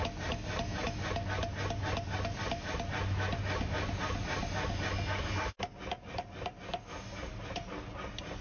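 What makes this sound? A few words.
power hammer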